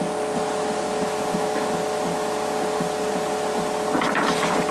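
A faint steady hum over room tone. About three and a half seconds in, a sheet of paper rustles and crackles as it is handled.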